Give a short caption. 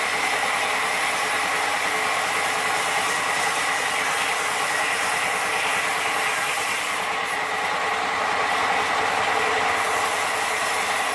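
Large log band saw running and cutting a log lengthwise: a steady mechanical drone with a high, even whine.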